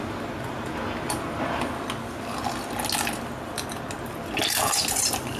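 Lemon juice dripping and splashing into a plastic bowl as a lemon is squeezed with a metal hand-held lemon squeezer. A short, louder noisy burst comes about four and a half seconds in.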